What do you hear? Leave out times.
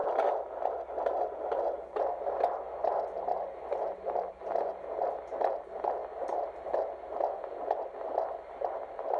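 Fetal heartbeat picked up by a handheld Doppler probe on a pregnant belly.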